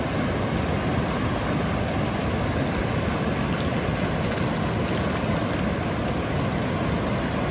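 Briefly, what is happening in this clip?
Ocean surf on a sandy beach: a steady wash of breaking waves.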